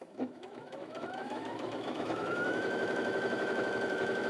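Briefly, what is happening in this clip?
Brother Innov-is A65 sewing machine stitching a straight seam through two layers of denim.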